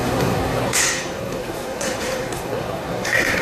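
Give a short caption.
Three eggs being cracked into a white ceramic mixing bowl of brownie batter.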